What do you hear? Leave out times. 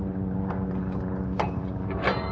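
Flatbed trailer strap winches being cranked tight with a steel winch bar.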